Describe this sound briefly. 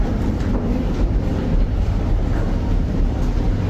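Passengers walking through an enclosed boarding gangway: a loud, steady low rumble with footsteps and wheeled bags clattering on the walkway floor, and faint voices.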